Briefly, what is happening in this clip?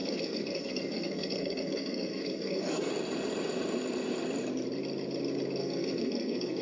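Electric motors and gear drives of RC crawlers (a Traxxas TRX-4 on Traxx tracks and a TRX-6 Mercedes G63) whining as they climb a sandy slope under load, over a grinding noise of tracks and tyres in the sand.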